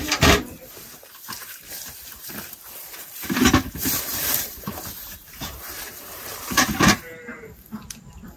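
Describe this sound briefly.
Dry bracken fronds crackling and rustling as they are pulled aside by hand.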